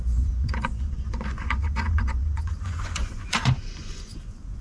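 Light plastic clicks and knocks as the dashboard trim panel is handled and the speaker's wiring connector is plugged in behind it, with two louder clicks close together about three and a half seconds in.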